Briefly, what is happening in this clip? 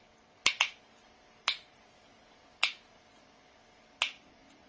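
Sharp plastic clicks from the twist dial on the base of a Sure Maximum Protection cream antiperspirant stick, turned notch by notch. This is first-use priming, winding the cream up to the holes in the top.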